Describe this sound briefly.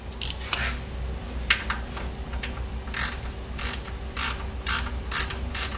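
Hand ratchet wrench clicking.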